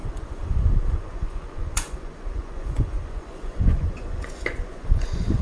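Handling noise from adjusting the recording setup and light: a sharp click at the start and another about one and a half seconds in, a few smaller clicks and a short hiss later on, over repeated low bumps near the phone's microphone.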